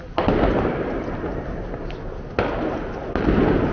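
Aerial fireworks bursting overhead: three booms, about half a second, two and a half and three and a third seconds in, each followed by a long rolling echo.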